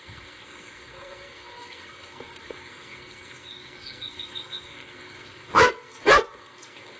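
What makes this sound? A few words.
dog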